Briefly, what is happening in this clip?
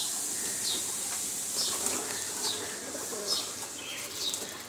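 A flock of pigeons flapping their wings.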